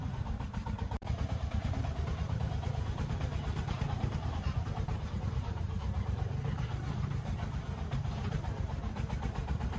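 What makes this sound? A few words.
diesel engine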